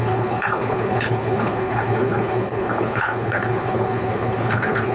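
Light clicks and clinks of the CNC's Z-probe touch plate and its clip lead being handled and set on the workpiece, the sharpest about half a second in and just after three seconds. They sit over a steady electrical hum.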